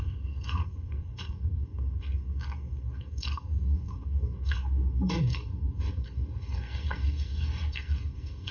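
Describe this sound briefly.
A fork clinking and scraping on a stainless steel plate as cake is cut and eaten, with chewing, in scattered short clicks.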